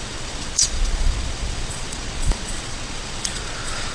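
A few scattered clicks from a computer keyboard and mouse while code is edited, the sharpest a little under a second in and another about two and a half seconds in, over faint room noise.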